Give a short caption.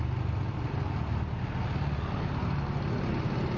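Diesel engine of a Mercedes-Benz high-deck coach running with a steady low hum. The owner says this engine is still down on power on climbs.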